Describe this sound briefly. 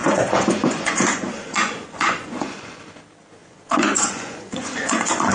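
Irregular small clicks, taps and rattles of a screwdriver and fingers working on a flat-screen TV's plastic frame, its wiring and connectors.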